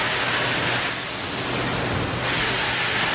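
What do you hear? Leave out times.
Automated bag-packaging and conveyor line running: a steady machine hum under a constant whir.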